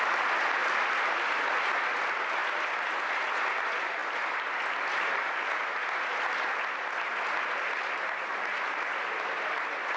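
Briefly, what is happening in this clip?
Audience applauding.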